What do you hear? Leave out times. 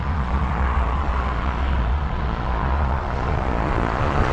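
Steady wind rush on the microphone of a camera moving with a road bicycle at riding speed, with road noise underneath.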